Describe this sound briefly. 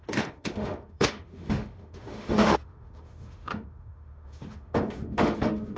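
Thin sheet metal being bent by hand over a clamped board at the bench edge.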